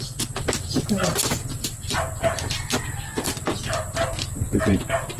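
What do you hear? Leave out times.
Plastic mahjong tiles clacking as players draw, discard and set them on the table: many sharp, irregular clicks.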